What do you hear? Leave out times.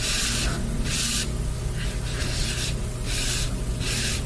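Fingertip rubbing soft chalk pastel into paper to blend it.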